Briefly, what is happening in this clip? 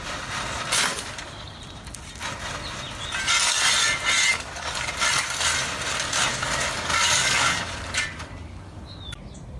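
Metal shovel digging into hard-packed, rocky soil.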